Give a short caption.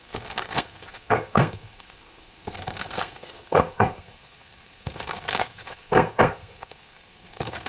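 A deck of tarot cards being shuffled by hand.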